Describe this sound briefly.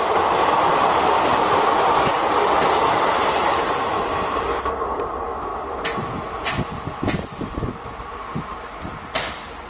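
Express passenger train hauled by twin ALCo WDM diesel locomotives passing at speed.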